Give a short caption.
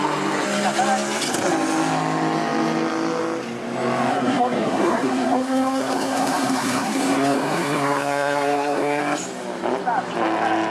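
Race car engines running hard at full throttle.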